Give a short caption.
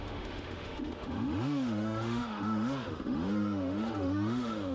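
Off-road racing motorcycle engine revving up and down over and over.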